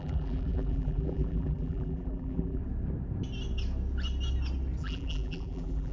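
A series of about ten short, high squawking calls in quick succession, starting about halfway through, over a low steady rumble.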